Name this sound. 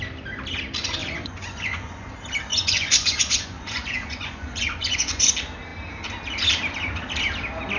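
budgerigar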